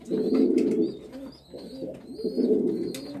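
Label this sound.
pigeon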